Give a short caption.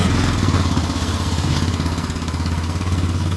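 A small engine running steadily off to one side.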